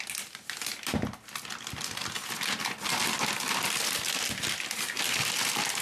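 Plastic anti-static bag rustling and crackling as it is pulled off the soldering station's base unit, busiest in the second half, with a knock about a second in.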